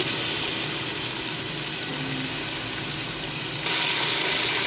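Onions and boneless chicken pieces sizzling as they fry in hot oil in an aluminium pot, the onions being browned; the sizzle grows louder about four seconds in.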